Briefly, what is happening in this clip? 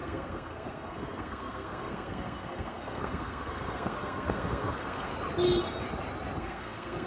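Steady road and traffic noise from travelling by vehicle.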